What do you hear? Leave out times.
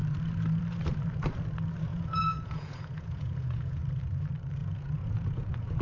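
A 750 W electric bike under way on fat tyres: a thin motor whine climbs slowly in pitch with speed.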